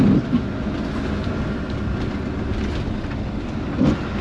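Steady engine and road rumble inside the cab of a Fiat Ducato-based motorhome driving slowly on a wet road, with a short low thump right at the start.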